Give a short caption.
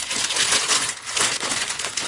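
Clear plastic packaging crinkling in irregular crackles as small bags of diamond painting drills are handled and pulled out of their cellophane sleeve.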